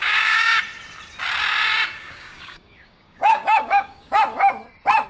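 Scarlet macaws giving harsh, drawn-out squawks, three in the first half. About three and a half seconds in, a dog starts barking in short, quick barks, some seven of them.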